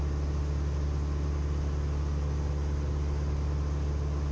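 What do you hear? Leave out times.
Steady drone of a Cessna 172M's four-cylinder Lycoming engine and propeller in cruise, heard inside the cabin, with a deep, even hum that does not change in power.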